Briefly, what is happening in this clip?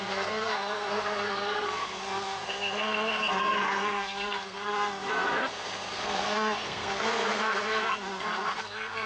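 Honeybees buzzing in numbers at their hive, a dense hum of many wingbeats whose pitch wavers as they fly in and out.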